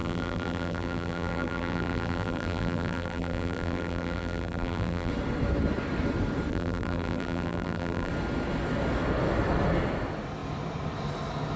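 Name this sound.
jet engine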